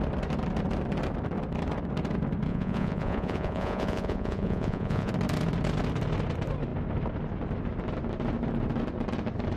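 SpaceX Falcon 9 rocket's first-stage engines in flight: a loud, steady low rumble thick with sharp crackling.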